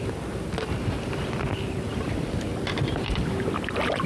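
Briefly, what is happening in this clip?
A small hooked bass splashing faintly at the surface as it is reeled up beside a boat, in a few short bursts.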